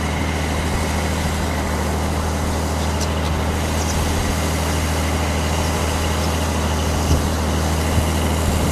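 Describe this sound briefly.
Diesel farm tractor on cage wheels puddling a flooded rice paddy, its engine running with a steady low drone that grows louder as it approaches.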